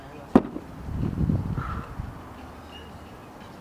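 A single sharp knock about half a second in, then a low rumbling noise for about a second.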